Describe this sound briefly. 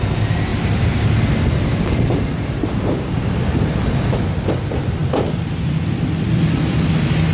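RV rooftop air conditioner with its shroud off, compressor and fan running with a steady low hum on a single inverter generator, now that a hard start capacitor is fitted. A few short clicks and knocks come over it.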